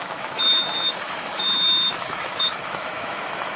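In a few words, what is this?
tractor harrow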